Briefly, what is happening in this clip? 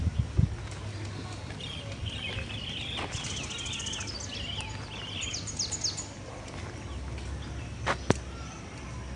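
Outdoor ambience.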